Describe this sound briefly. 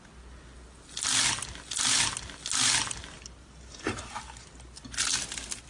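Hands squeezing, stretching and kneading slime: a continual run of wet crackles and small pops, with slime full of plastic beads in it. After a brief gap there are several louder squelching pops in quick succession.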